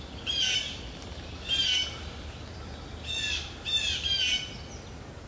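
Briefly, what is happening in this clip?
Birds calling in woodland.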